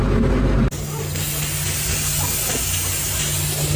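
Steady hiss over a low hum from cooking on a gas stove. A louder stretch of room noise cuts off about a second in.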